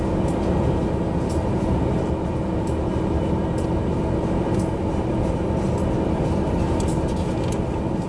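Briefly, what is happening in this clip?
Double-stack intermodal container train rolling past.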